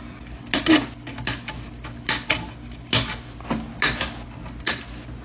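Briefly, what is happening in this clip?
Diagonal side cutters snipping through old transformer lead wires one after another.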